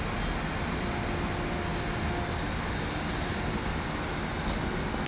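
Steady machinery drone of a crane and ship's equipment unloading sugar with a grab bucket, with a faint hum held under it and a couple of light clicks near the end.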